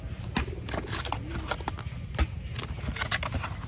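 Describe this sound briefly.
Plastic toy jeep parts being handled and pressed together: scattered sharp clicks and clacks of hard plastic.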